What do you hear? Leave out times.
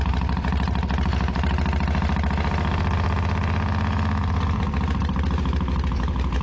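Several chopper motorcycles' V-twin engines idling, a loud, steady low rumble.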